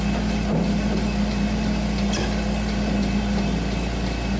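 Simple Pulse goat milking machine running: its vacuum pump gives a steady hum, with two short sharp clicks about a second and a half apart from the pulsator and inflations.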